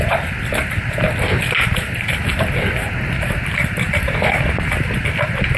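Alaskan Malamute chewing raw beef ribs: a run of wet, irregular crunches and clicks of teeth on meat and bone, the sharpest crunch about two seconds in.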